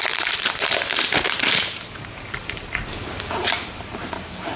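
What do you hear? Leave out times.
Plastic packaging crinkling and tearing in bursts of crackly noise as small plastic toy containers are handled and opened.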